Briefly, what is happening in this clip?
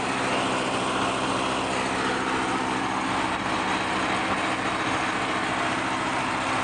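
Woodworking spindle moulder (router table) running steadily while a wooden board is fed past its cutter. The motor's hum holds steady under a cutting noise that changes as the board moves through.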